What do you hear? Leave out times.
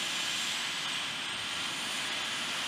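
Eurocopter EC135 twin-turbine helicopter running on the ground with its main rotor turning, a steady turbine whine over the rotor and engine roar.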